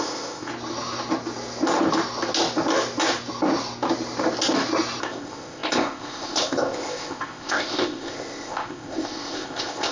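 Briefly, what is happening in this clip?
Irregular clicks, knocks and rattles of hard plastic parts of a Greenworks electric pressure washer being handled and fitted together by hand, with a white plastic tank being pressed onto the frame.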